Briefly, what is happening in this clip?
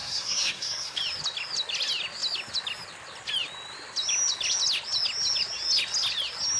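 Bar-winged prinia (ciblek) singing vigorously: a rapid, high-pitched run of sharp chirps and repeated downward-curving notes in quick phrases, broken by short pauses.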